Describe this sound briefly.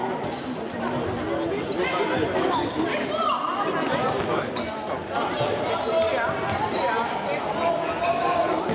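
Indoor football in a sports hall: the ball being kicked and bouncing on the hard floor and boards, shoes squeaking in short high chirps, and players and spectators calling out, all echoing in the hall.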